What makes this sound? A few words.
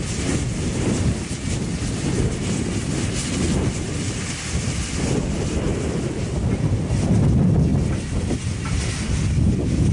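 steam locomotive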